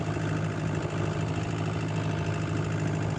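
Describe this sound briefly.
Kubota L3250's four-cylinder diesel engine running steadily.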